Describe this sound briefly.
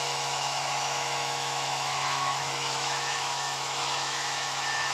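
A small power tool's motor running steadily with a constant hum and hiss.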